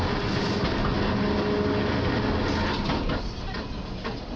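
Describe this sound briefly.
An Iyotetsu streetcar running along its line, heard from inside the car: a steady rumble of wheels on rail with a steady motor tone.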